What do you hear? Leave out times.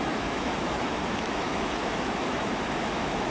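Fast-flowing river rushing over rocky rapids: a steady, even roar of water.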